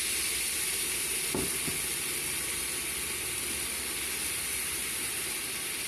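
Beer hitting a hot frying pan of caramelised onions, sizzling steadily as the liquid boils. There is a single knock about one and a half seconds in.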